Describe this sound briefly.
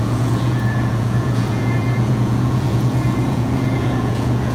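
Steady low electrical hum from supermarket refrigerated display cases, with fainter steady higher tones above it.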